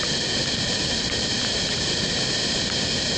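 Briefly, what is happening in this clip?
Falls of Foyers, a 62-metre waterfall, plunging down a rock gorge into a pool: a steady, hissing rush of falling water with a few faint clicks scattered through it.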